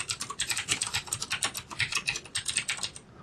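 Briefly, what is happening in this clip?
Typing on a computer keyboard.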